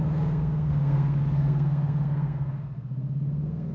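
The GM 502 cubic-inch big-block V8 crate engine of a 1971 Chevelle convertible running steadily while cruising, heard from inside the cabin. About two and a half seconds in it eases off, and its note drops a little and gets quieter.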